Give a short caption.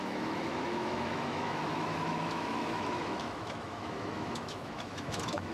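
Porsche Cayenne engine heard from inside the cabin, revving up under hard acceleration.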